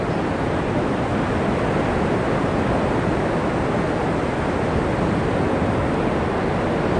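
Ocean surf breaking on a sandy beach: a steady rushing noise.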